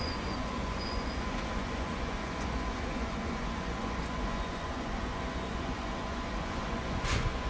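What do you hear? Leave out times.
Electric train running on rails.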